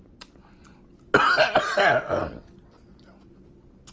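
A man coughs hard while eating, one loud rough cough with throat clearing lasting about a second, starting a little over a second in. Faint clicks of chewing come before and after it.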